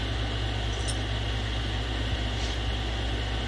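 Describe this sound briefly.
Window air conditioner running.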